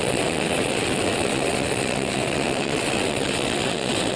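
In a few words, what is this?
waterfall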